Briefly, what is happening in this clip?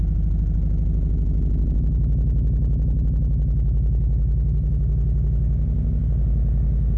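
Harley-Davidson Milwaukee-Eight 114 V-twin idling steadily through a freshly installed Jackpot 2-into-1 Road and Track exhaust, on its first run after the install and tune.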